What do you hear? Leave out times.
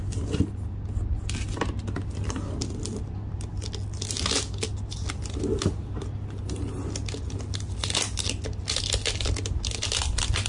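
Clear plastic wrapping on a perfume box crinkling and crackling as hands work it loose and peel it off.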